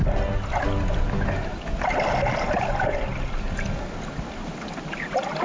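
Muffled underwater sound picked up by a submerged camera: a low rumble of moving water with a few clicks and a burst of bubbling about two seconds in, fading a little toward the end.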